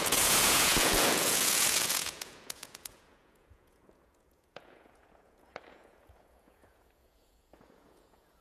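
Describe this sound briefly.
Pangu 'Brasilian Box' 114-shot fireworks cake firing.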